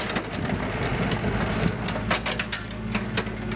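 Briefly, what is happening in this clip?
The Yanmar three-cylinder diesel of a Takeuchi TB135 compact excavator runs steadily as the machine tracks across gravel and works its boom.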